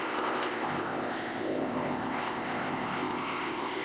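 A field of stock cars racing on an oval track, several engines running hard at once. One engine note drops in pitch a little after two seconds in as a car goes by.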